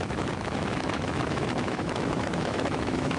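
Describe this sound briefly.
Sport motorcycle engine running at a steady cruise, its note drifting gently up and down, under heavy wind rush on the microphone.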